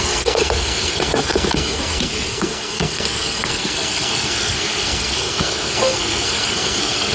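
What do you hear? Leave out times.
Steady whooshing hiss of robot vacuum motors running.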